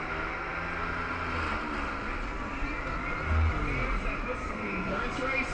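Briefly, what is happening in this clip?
Electric drive of a modified Power Wheels racing kart running along an asphalt track, with a public-address voice in the background.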